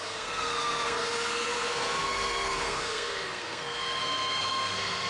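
Belt sander with a 40-grit belt running over a wood slab, grinding inlaid bow tie keys flush. A steady sanding noise with a motor whine that wavers and glides slightly in pitch as the sander moves.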